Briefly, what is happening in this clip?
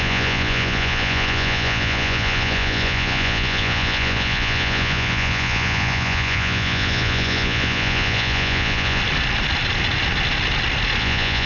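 Freefall wind rushing loudly and steadily over a skydiver's helmet-mounted camera microphone.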